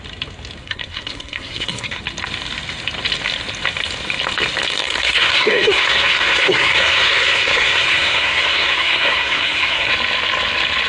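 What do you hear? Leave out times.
Food sizzling in hot oil.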